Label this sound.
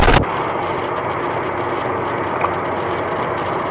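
car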